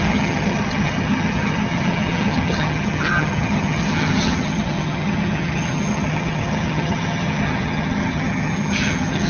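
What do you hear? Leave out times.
Diesel railbus engine running steadily at a standstill, a low even hum, with a few faint short high notes over it.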